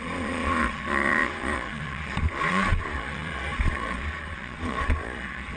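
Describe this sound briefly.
Dirt bike engine, heard from the rider's helmet, revving up and down over and over as the rider accelerates, shifts and rolls off the throttle around a motocross track.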